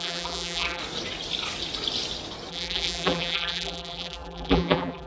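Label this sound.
water sprayer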